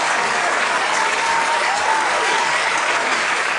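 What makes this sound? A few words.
applause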